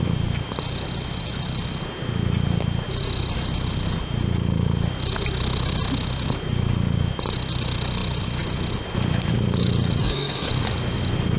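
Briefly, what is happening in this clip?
Tabby domestic cat purring steadily.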